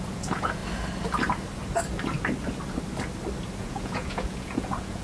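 Water lapping softly, with small irregular plinks and splashes, over a faint steady low hum.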